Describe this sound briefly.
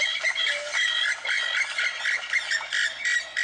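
Purple swamphen calling.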